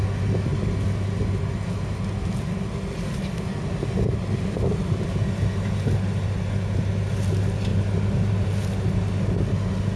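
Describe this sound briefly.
Kubota M7171 Premium KVT tractor's 6.1-litre diesel engine running steadily under load, pulling a reversible plough through stubble.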